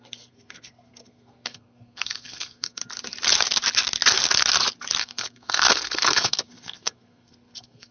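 A hockey card pack's foil wrapper is torn open and crinkled by hand, starting about one and a half seconds in and loudest in two spells near the middle. Light ticks and taps of the cards being handled come before and after.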